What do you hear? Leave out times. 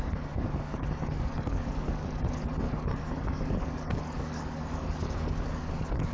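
A car in motion: a steady engine hum with rough, irregular low road rumble.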